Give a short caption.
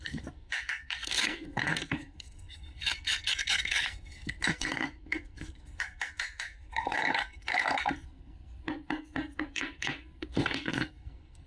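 Wooden toy knife and toy food pieces tapping, clicking and scraping on a wooden cutting board as the pieces are cut apart and handled: a long run of short sharp knocks broken by brief scraping stretches.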